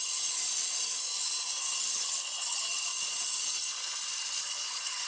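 Angle grinder with a cutting disc running under load as it cuts a clean line into a rendered brick wall. It makes a loud, steady, high grinding hiss.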